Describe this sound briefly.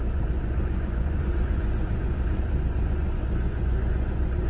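Toyota Innova's 2KD-FTV four-cylinder diesel engine idling steadily.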